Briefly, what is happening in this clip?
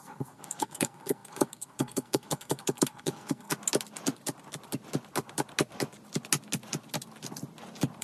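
Plastic-sleeved photocards being dealt down onto a table one after another.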